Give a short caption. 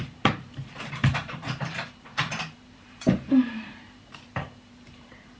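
Electric hand blender with a chopper bowl, run in short pulses to grind onion, garlic, chilli and andaliman into a paste.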